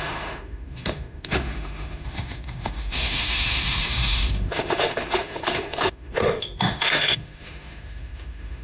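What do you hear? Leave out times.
Close-up kitchen handling sounds while ingredients go into a plastic Nutribullet blender cup: sharp clicks, knocks and quick clusters of clatter from the cup and containers.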